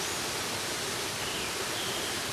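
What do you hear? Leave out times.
Tall waterfall: a steady, even rush of falling water with no change in level. A few faint high bird chirps sound now and then above it.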